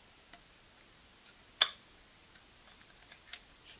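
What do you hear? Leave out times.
A few faint metal-on-metal clicks as a machined clamp collar is handled and slid along its shaft.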